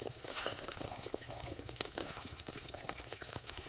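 A heap of freshly caught small live fish flapping and slapping against one another: many quick, irregular slaps and ticks.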